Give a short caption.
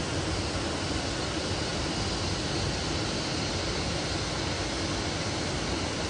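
Forest waterfall: water falling with a steady, unbroken rush.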